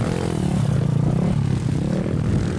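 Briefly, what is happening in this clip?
Trail motorcycles revving hard as they climb a muddy, rutted hill track, with the engine pitch rising and falling repeatedly with the throttle. People's voices are heard at times over the engines.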